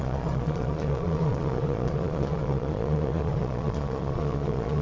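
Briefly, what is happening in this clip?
Steady engine and road drone heard from inside a moving vehicle, holding an even pitch throughout.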